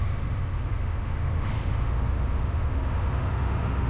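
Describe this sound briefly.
Semi-truck engine running with a steady low rumble, heard from inside the cab as the truck moves slowly through a yard, with a faint wavering whine above it.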